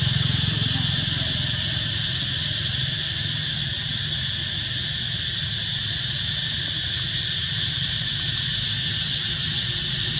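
Steady outdoor background: a constant high, hiss-like drone with a low hum beneath it, and no distinct calls or knocks.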